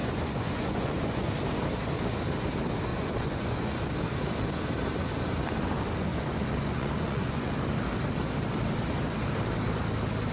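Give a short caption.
Wind noise rushing over the camera on a Honda CTX700N motorcycle at highway speed, about 50 to 55 mph, with the low hum of its parallel-twin engine faintly underneath.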